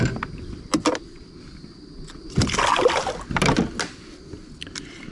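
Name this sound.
kayak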